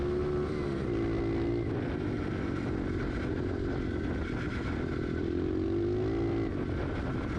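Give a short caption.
SSR pit bike's single-cylinder four-stroke engine running under way, heard close up from the bike itself, its revs rising and falling again and again with the throttle.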